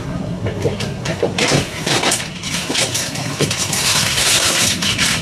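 Rummaging in a refrigerator: a few knocks and clinks as items on the shelves are moved about, then about a second of rustling near the end.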